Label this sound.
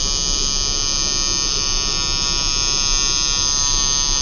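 tattoo machine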